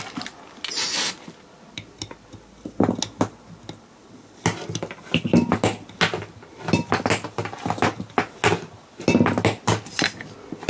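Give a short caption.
Parts of a vintage hand tyre pump being fitted back together by hand: a string of irregular clicks, taps and scrapes.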